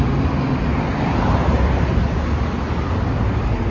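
Steady city street traffic noise: a continuous low rumble of road traffic with no distinct events.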